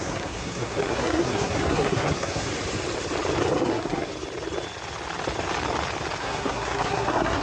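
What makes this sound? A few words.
vehicle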